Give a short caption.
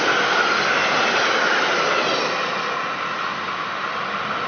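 Empty car-transporter freight wagons rolling past at speed: a dense rattling rush of wheels on rail with a steady high ringing tone from the wheels.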